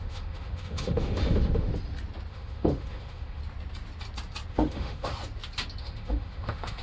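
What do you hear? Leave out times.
Resin brush dabbing and stippling vinyl ester resin into chopped strand fiberglass mat on a mold: irregular soft taps, clicks and scratches, over a low steady hum.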